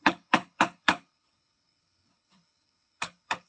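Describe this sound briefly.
Wooden mallet striking a chisel to cut an opening in a green bamboo tube.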